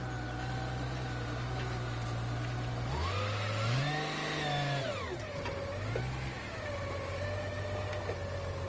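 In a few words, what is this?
truck engine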